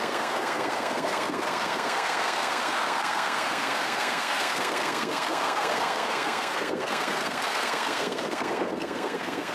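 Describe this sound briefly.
Floodwater of the Cache La Poudre River rushing across a road: a steady rush of moving water that swells and eases a little.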